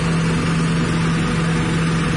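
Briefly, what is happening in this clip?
Rice-husk grinding mill driven by a 6.5 hp petrol engine, running steadily at constant speed with an even mechanical hum.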